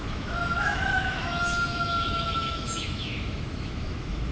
Schlosspark Ostrau
Schloss, Ostrau, park, rooster, poultry farm, fertilizer, rural, Background Listening Post
Ostrau, Germany